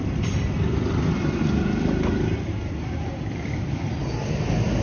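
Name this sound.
vehicle engine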